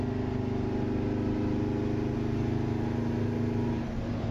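Straight-piped Detroit two-stroke diesel of a lifted 1985 fire truck running under load on the road, heard from inside the cab as a steady drone. The engine note briefly drops about four seconds in, then picks up again.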